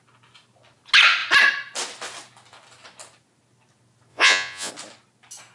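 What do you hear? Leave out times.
Yorkshire terrier puppy barking in short, high-pitched yaps.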